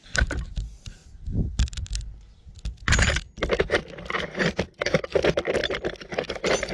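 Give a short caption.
Irregular clanks, knocks and scrapes of metal suspension parts and tools being handled under a car.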